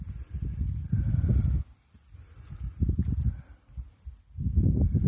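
Wind buffeting the phone's microphone in gusts: a low rumble lasting about two and a half seconds, a short gust near the middle, and another near the end, with near-quiet gaps between.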